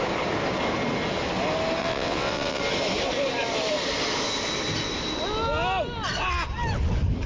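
Roller coaster car (an S&S 4D Free Spin coaster) climbing its lift hill with a steady mechanical clatter. From about five and a half seconds in, riders scream and whoop in rising-and-falling cries as the car crests and starts to drop, with wind buffeting the microphone.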